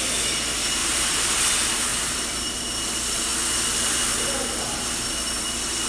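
A Probat G75 75 kg drum coffee roaster running with its burner lit while it heats up: a steady rushing of fans and flame, with a couple of thin steady high whines and a low hum underneath.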